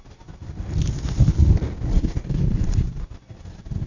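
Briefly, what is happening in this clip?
A flat brush scrubbing watercolor onto a pre-gessoed canvas.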